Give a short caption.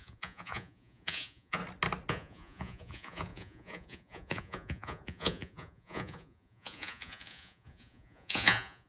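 Irregular small metallic clicks and taps of a precision screwdriver working the screws out of a laptop's display hinges, with a few louder knocks from handling the laptop on the table.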